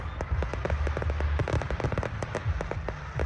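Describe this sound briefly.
Fireworks going off in a dense barrage: many rapid crackling bangs over deep booms, without a break.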